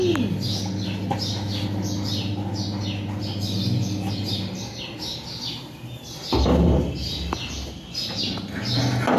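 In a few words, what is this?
bird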